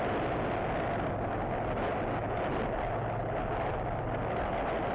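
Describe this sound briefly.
Riding noise of a motorcycle on the move, heard through a helmet-mounted action camera in an open-back case: a steady rush of wind on the microphone with the engine running underneath.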